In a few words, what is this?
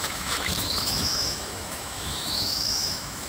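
animal call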